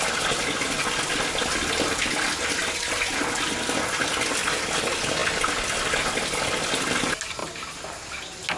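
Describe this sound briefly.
Running water.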